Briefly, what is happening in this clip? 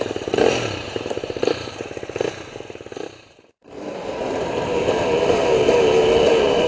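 Dirt bike engine idling.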